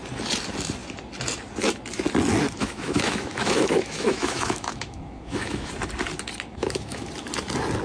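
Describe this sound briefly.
Tissue paper and plastic packaging crinkling irregularly as hands handle and open a new denim crossbody bag stuffed with tissue paper.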